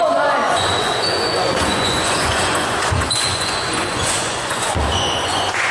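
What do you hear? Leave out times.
Table tennis ball being struck and bouncing during a rally: a few sharp, irregularly spaced clicks of the ball off bats and table, over a steady murmur of voices in a large hall.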